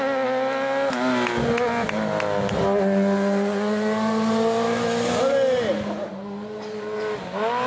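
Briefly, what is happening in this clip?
Racing sidecar outfits' high-revving engines passing one after another through a tight bend, the pitch repeatedly dropping off as they brake into the corner and climbing again as they accelerate away.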